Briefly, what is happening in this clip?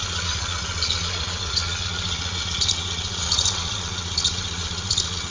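Maruti Gypsy's engine running steadily in gear, driving the bare hub so that the newly fitted brake disc spins freely. Short, high ticks come and go over the steady hum.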